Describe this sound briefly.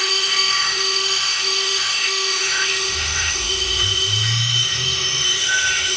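Dremel rotary tool running at a steady pitch, its 1/8-inch cone-shaped Saburrtooth eye cutter bit grinding into poplar to cut a tighter crease around a carved eyelid.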